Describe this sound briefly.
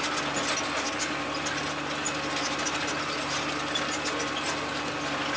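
New Holland TM130 tractor engine running steadily under load while pulling a Kverneland plough through the ground, with scattered light clicks and rattles.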